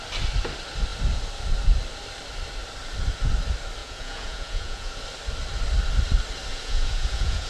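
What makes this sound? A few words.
steam whistle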